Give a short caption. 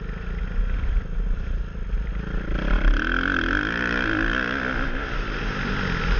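Motocross bike engine racing around a dirt track, its pitch climbing and dropping over and over as the throttle is opened and chopped through jumps and corners. The sound is heard from a helmet camera, with a heavy low rumble of wind buffeting the microphone.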